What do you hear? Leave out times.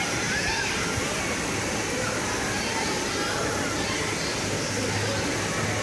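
Steady rush of splashing water from the water-play features, mixed with the din of children's voices in a large indoor water park hall.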